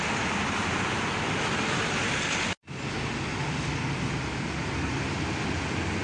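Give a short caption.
City road traffic with buses and heavy trucks driving past, their engines and tyres running steadily.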